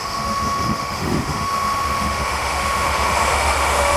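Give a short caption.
Euro 4000 diesel-electric locomotive hauling gas tank wagons, approaching and passing. Its engine grows steadily louder.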